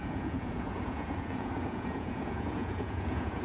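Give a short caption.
WAP-5 electric locomotive's horn sounding two long blasts.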